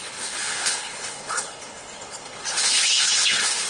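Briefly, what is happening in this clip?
Birds calling in the forest.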